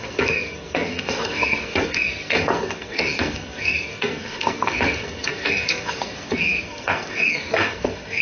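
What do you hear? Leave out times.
Wooden spatula stirring and scraping chicken, potatoes and masala frying in a pot, with a steady sizzle and irregular knocks against the pot.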